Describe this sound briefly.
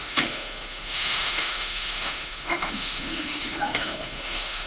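Metal spatula stirring and scraping around a stainless steel kadai, with a few sharp clinks against the pan, over a steady sizzle of a thin masala curry sauce heating after water was added.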